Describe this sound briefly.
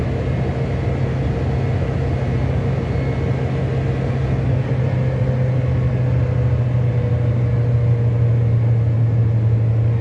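Diesel engine of a Mercedes-Benz MB 180 D van cruising at about 100 km/h, heard from inside the cab as a steady low drone. The engine has its injection pump turned up and breathes through a Vectra muffler, so the engine itself is what is mostly heard rather than exhaust noise.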